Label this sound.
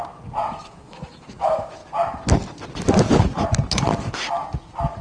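puppy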